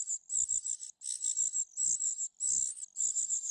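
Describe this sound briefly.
Nestlings begging in a ground nest that holds a parasitic cuckoo chick.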